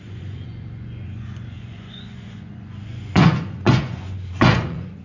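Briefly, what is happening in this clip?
A plastic BMW three-stage intake manifold being handled and knocked against a metal patio table.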